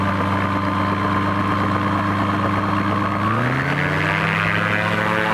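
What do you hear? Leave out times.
Autogyro's pusher engine and propeller running steadily at low power.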